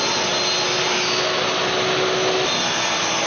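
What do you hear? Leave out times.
Electric power saw running and cutting 18 mm melamine-faced blockboard, a steady dense noise with a whining tone.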